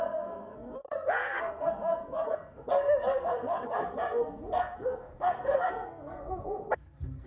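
Dog barking over and over, about two or three barks a second, in alarm at a toy tiger pushed towards it; the barking cuts off suddenly about six and a half seconds in.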